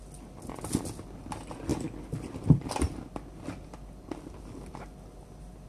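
Hands rummaging through a handbag: irregular soft rustles and light knocks of things inside being moved about, the loudest knock near the middle.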